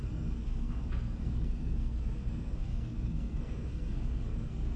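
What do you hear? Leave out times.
A steady low rumble, with a few faint clicks as wires and wire nuts are handled in an electrical junction box.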